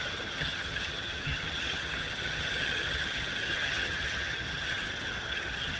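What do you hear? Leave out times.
Whitewater rapids rushing steadily around a solo open slalom canoe.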